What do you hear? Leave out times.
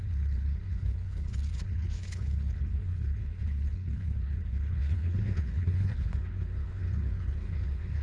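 ATV engine running with a steady low rumble, with a few knocks and clatters over rough ground.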